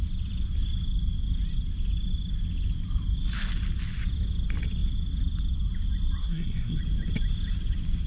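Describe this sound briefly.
Steady insect chorus, trilling without a break at two high pitches, over a steady low rumble.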